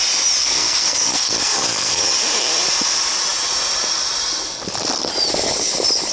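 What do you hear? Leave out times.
A nylon roll-top dry bag used as a pump sack, rolled down and squeezed to force air through a hose into a packraft.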